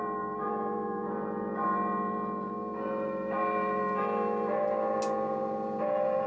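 Bells chiming, a new stroke every second or so, the overlapping tones ringing on, from the film soundtrack played through a 1938 Murphy A56V television's loudspeaker. Under them is a thin, steady, high whistle, typical of a 405-line set's line scan.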